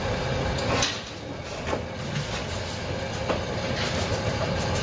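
Busy market ambience: a steady din with a few short clacks.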